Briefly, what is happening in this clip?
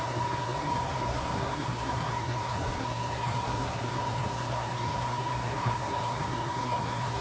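Steady background hiss with a constant high-pitched whine and a low hum, unchanging, with no distinct events.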